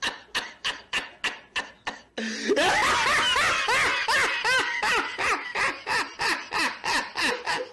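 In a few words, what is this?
laughter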